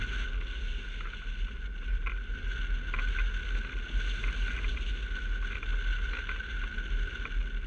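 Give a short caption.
Airflow buffeting the microphone of a camera mounted on a hang glider in flight: a loud, gusty rush of wind noise that is heaviest in the low end, with a steady high tone running under it.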